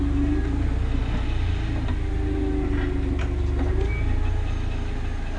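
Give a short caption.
Semi-truck diesel engine running under load while driving, its pitch rising and falling through gear changes.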